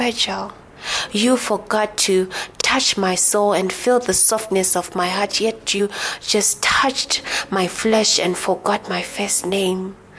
The Book Cafe, Harare, Zimbabwe - More Blessings, “Kiss me good-bye…”
More Blessings, “Kiss me good-bye…”
more poems and an intro archived at :